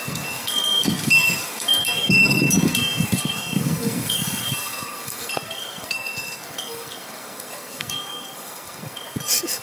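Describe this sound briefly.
A dog dragging itself on its belly over wood mulch.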